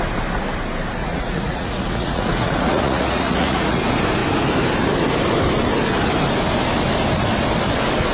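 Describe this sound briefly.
Steady rushing noise of a muddy flash flood heard from inside a car, with a few short knocks now and then.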